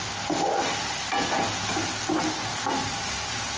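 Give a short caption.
Chopped onion, ginger, garlic and curry leaves sizzling in oil in a nonstick frying pan, stirred with a spatula.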